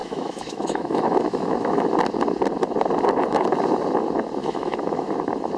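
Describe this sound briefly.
Wind buffeting the microphone on the deck of a moving boat.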